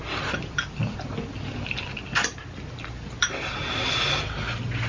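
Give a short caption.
Mouth sounds of eating spicy instant noodles.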